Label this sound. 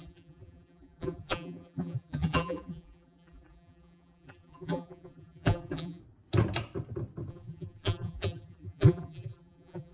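knife chopping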